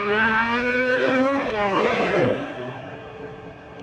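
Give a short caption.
Arctic Cat snowmobile engine revving hard, its pitch rising and dipping as the sled runs up and jumps across the highway.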